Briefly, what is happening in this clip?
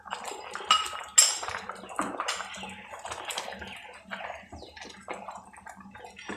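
Thick barley-and-milk porridge bubbling in a kadai with irregular small pops and splashes, while a spatula stirs through it and scrapes against the pan.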